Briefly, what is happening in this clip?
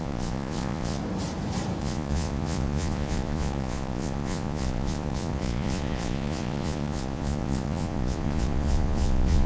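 Paintbrush working oil paint on canvas: faint, quick, steady scrubbing strokes.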